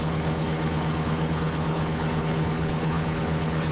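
Paramotor engine and propeller droning in flight at a steady, unchanging pitch and power.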